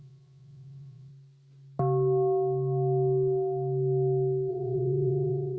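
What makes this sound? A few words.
bowl bell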